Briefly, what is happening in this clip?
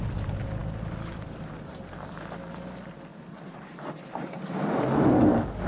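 Toyota 4Runner's 4.0-litre V6 running as the SUV crawls past over rock and pulls away up the trail, its rumble fading.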